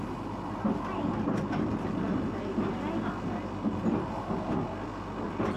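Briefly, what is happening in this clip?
Blackpool tram running along its track, heard from inside the car: a steady rumble with a few sharp clicks from the wheels on the rails.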